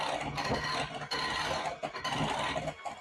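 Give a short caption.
Electric mixer running with its beaters churning a thick batter of cream cheese, salad dressing and crushed pineapple.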